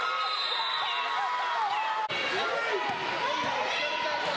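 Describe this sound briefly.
Live game sound of a youth basketball game on a hardwood gym court: a basketball dribbling, sneakers squeaking, and players and spectators calling out.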